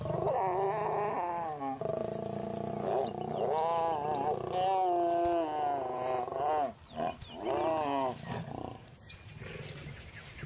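Lions growling and snarling in long, wavering calls, with short breaks about two and seven seconds in. The calls stop about eight and a half seconds in and the rest is quieter.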